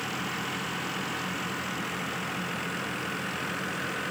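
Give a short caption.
Tractor diesel engine running steadily at a constant speed while driving a wheat thresher, a continuous even drone with no change in pitch.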